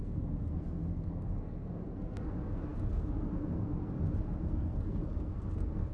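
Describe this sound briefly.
A car being driven, heard from inside the cabin: a loud, steady low rumble of engine and road noise.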